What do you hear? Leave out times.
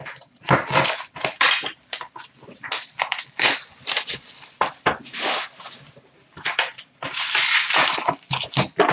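A 2013-14 Upper Deck SP Authentic hockey card hobby box being opened and its packs handled and torn open: a string of short, irregular ripping, crinkling and rustling noises.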